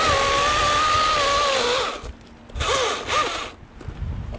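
Husqvarna T540i XP battery-powered top-handle chainsaw cutting the face notch in a tree: a steady motor whine that sags slightly under load and cuts off after about two seconds, then a second, shorter burst about three seconds in.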